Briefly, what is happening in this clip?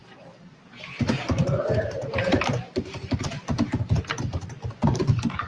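Typing on a computer keyboard. A few scattered key clicks come first.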